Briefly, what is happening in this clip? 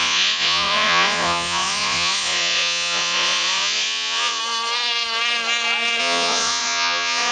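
Radio-controlled model speedboat running fast across open water: a steady high motor note with many overtones.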